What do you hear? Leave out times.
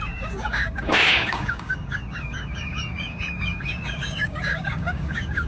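Birds chirping and warbling without a break.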